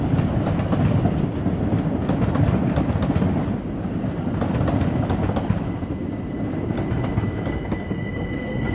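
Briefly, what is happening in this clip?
London Overground electric train running past on the rails with a steady rumble.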